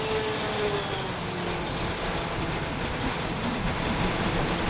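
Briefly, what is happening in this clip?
A MAN three-axle tipper truck's diesel engine running while the hydraulics raise the tipping body, with a steady whine that comes and goes.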